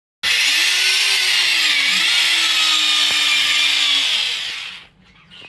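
Electric drill boring into a plastered masonry wall for hook holes. It runs for about four and a half seconds, its motor note wavering slightly under load, then stops.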